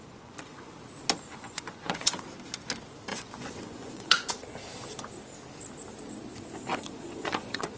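Cutting pliers working through a thick power cable: about eight sharp clicks and snaps at uneven intervals, the loudest about one, two and four seconds in.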